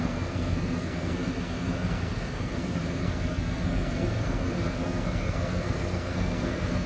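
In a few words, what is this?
truck engine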